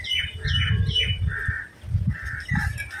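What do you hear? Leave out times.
Crows cawing over and over in short calls, with a few quick higher chirps from a smaller bird.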